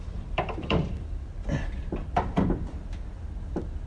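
Things being handled in a car's open boot: about half a dozen light, irregular knocks and clunks.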